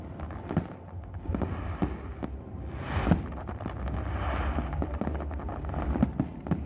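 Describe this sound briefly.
Aerial fireworks display: a continuous barrage of shell bursts.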